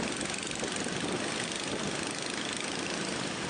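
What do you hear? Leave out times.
Heavy surf breaking and strong onshore wind, a loud steady rushing.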